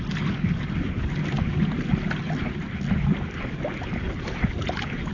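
Small waves slapping and splashing irregularly against the hull and bamboo outrigger float of a drifting jukung outrigger canoe, with wind buffeting the microphone.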